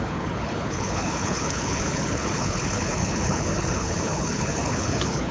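Nikon Coolpix P900's lens zoom motor whining steadily as it zooms far in. The whine starts about a second in and cuts off shortly before the end, over a steady low rumble.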